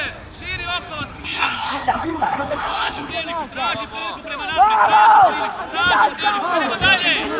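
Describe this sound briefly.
Overlapping shouts and chatter of many voices around a youth football pitch, with no single voice standing out for long.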